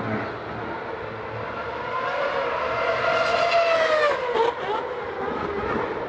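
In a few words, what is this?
race car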